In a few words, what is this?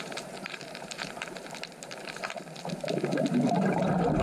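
water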